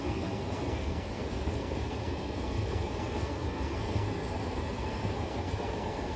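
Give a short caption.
A long freight train of open-top wagons running past, with a steady rumble and rattle of wheels on the rails.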